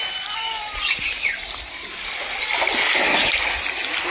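Water splashing and sloshing as a person wades and gropes in a shallow pond, with a few louder splashes in the last second and a half.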